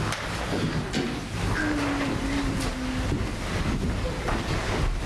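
Low rumbling noise with a few faint knocks scattered through it, as people move about the room; there is no singing yet.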